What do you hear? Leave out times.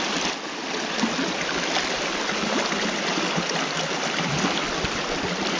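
River rapids: water rushing steadily over and around rocks in shallow whitewater.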